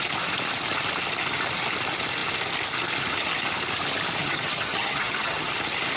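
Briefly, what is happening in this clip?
Water running steadily over a rock in a small cascade.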